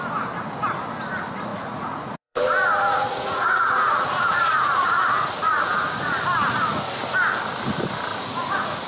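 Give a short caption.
Many birds calling over one another in short, repeated calls.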